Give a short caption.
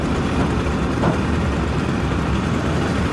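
Steady motor-vehicle engine noise, deep and even, with no single engine standing out.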